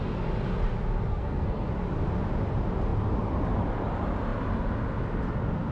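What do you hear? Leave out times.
City street traffic.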